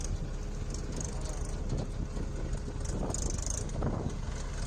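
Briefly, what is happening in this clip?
Mahindra 575 DI tractor's four-cylinder diesel engine running steadily under load while pulling a loaded trolley.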